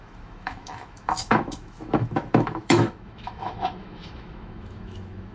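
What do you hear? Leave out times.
A kitchen knife cutting air-fried chicken thighs on a cutting board while metal tongs hold the meat. Irregular clicks and knocks come from the blade striking the board and the tongs clacking.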